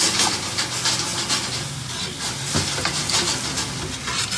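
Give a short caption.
A utensil stirring and scraping in a cast iron skillet of boiling sugar and water, over a steady hiss.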